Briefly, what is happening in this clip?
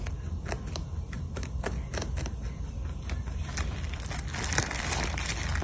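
A rabbit biting into a celery stalk.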